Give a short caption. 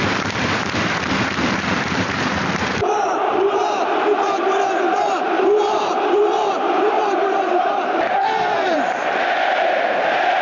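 A large block of football supporters singing a chant together, thousands of voices in unison.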